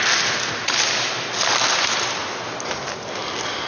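Footsteps on a gravel road strewn with dry leaves, with a few sharper steps about one and a half seconds in and a hiss that slowly fades.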